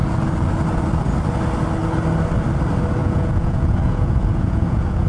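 Suzuki GSX-S750's inline-four engine running at a steady cruising speed inside a road tunnel, under a heavy steady rush of wind and road noise.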